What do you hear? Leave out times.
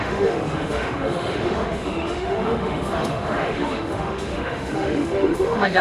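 Many people talking at once in a busy restaurant dining room: a steady mix of indistinct voices.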